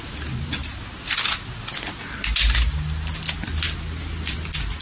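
Plastic gears of a 2x2x2 Gear Cube clicking and rattling as a layer is turned by hand: a run of soft, irregular clicks, several close together about one and a half seconds in.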